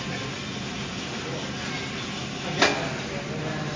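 A tire pressure gauge pressed onto a wheel's valve stem, giving one short sharp click-hiss about three quarters of the way through, over a steady low hum.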